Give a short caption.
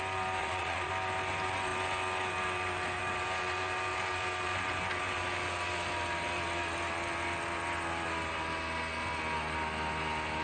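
Agzat Terra Vari two-wheel walking tractor engine running steadily at top speed as the tractor drives along, a constant engine note with many even overtones.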